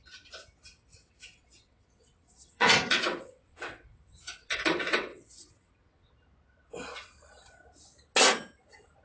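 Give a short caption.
Steel wrench working an air-line fitting on a trailer's air brake relay valve: a run of light metallic clicks.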